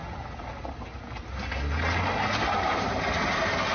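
A small MPV's engine running as the car drives across the rough gravel road close by, getting louder and rougher about one and a half seconds in as it nears and turns.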